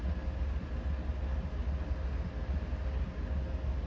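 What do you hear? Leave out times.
Steady low rumble of Norfolk Southern diesel locomotives in a rail yard, with a faint steady hum and wind buffeting the microphone.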